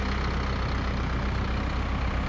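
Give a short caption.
Diesel engine of a 2020 Hino 155 truck (Hino J05, an inline four-cylinder turbo-diesel) idling steadily.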